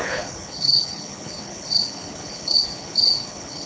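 Crickets chirping steadily, a short high-pitched chirp repeating about twice a second.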